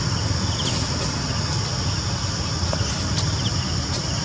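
Steady high-pitched drone of insects in the forest canopy, with a low rumble underneath and a short chirp every couple of seconds.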